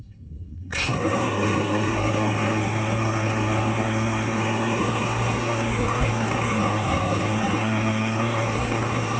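Outboard motor, run with its cowling off on a freshly rebuilt carburetor and fuel pump, starts about a second in, its speed rising briefly, then runs steadily.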